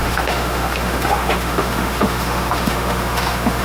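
A dog chewing and licking a soft treat taken from a hand: irregular small clicks and smacks, a few a second, over a faint steady hum.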